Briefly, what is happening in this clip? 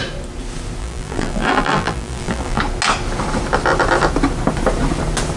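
Small screwdriver driving the screws of a plastic wall switch plate.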